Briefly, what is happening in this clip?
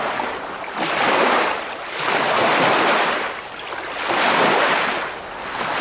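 Waves washing in.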